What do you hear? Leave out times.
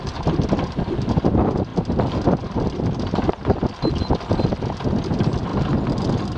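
Wind buffeting the microphone over the steady rattle and rumble of a light horse-drawn training cart rolling along a sandy dirt track behind a trotting horse, with a constant patter of small clicks and knocks.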